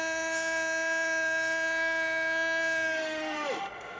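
A single steady tone with a clear pitch, held for several seconds, then sliding down in pitch and stopping just before the end.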